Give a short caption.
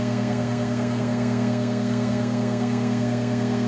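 An 1100-watt microwave oven running at full power, drawing about 15 amps, with a steady, unchanging hum throughout.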